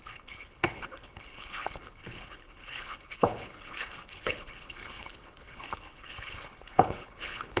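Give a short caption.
Wooden spoon stirring and chopping through a soft vermicelli and shrimp filling in a pot.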